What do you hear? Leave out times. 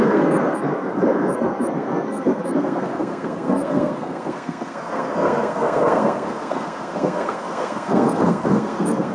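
Loud, rough rushing roar like a storm.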